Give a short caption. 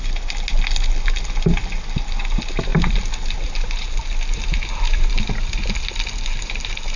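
Underwater sound picked up through an action camera's waterproof housing.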